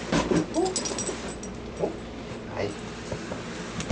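A dog gives a few short whimpers and yips, the loudest cluster about half a second in, with fainter ones later. Light knocks come from cardboard boxes being moved on the floor.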